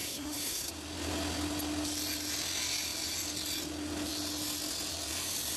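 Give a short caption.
Belt grinder running, its abrasive belt grinding a steel knife blank: a steady motor hum under a harsh grinding hiss.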